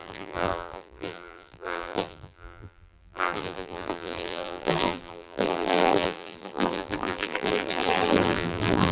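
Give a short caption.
A person breathing heavily, winded from climbing over rocks, with footsteps scraping and crunching on rock and snow throughout.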